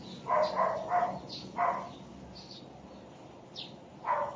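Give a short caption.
Outdoor animal calls.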